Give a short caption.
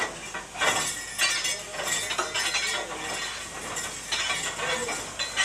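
Irregular scraping, clinking and crackling around a steam locomotive's coal fire, over a steady hiss.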